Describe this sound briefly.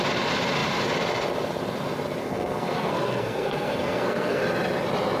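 Steady drone of the propeller engine of a de Havilland Otter aircraft as it approaches overhead.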